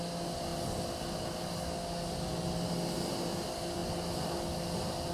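Ryobi pressure washer running with a steady motor-and-pump hum, its wand spraying a hissing jet of water onto a car's fender and wheel to rinse off foam.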